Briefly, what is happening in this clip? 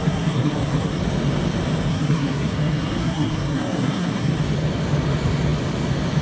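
Epic single-engine turboprop running on the ground, a loud steady engine rush.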